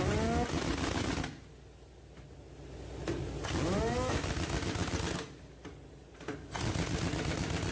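Pneumatic impact wrench driving a truck's wheel nuts, run in three bursts of rapid hammering. The first two bursts each start with a rising whine as the tool spins up.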